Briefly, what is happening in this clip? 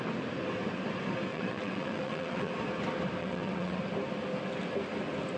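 Escalator running with a steady mechanical hum and rumble, heard from on the escalator over the general noise of a large, echoing terminal hall.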